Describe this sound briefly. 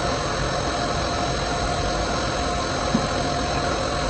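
Steady hum and whine of machinery running.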